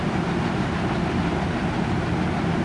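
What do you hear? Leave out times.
Steady low hum with a hiss over it.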